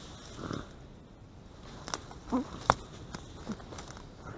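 Dry reed and grass stems rustling and crackling right at the microphone as a hand pushes through them to a burrow entrance, with two sharp snaps about two and three seconds in and a brief low pitched sound between them.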